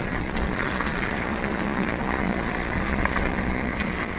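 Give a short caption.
Mountain bike rolling over a dirt singletrack trail.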